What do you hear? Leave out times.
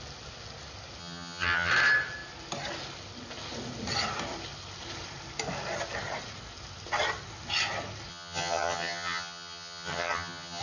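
Chicken pieces sizzling steadily in a nonstick pan.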